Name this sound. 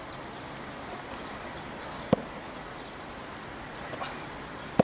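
slap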